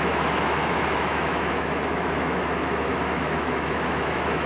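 Steady cabin noise of an airliner in flight: the even rush of engines and airflow, with a low hum beneath.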